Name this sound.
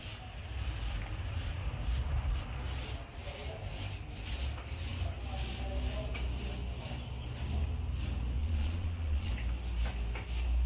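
paintbrush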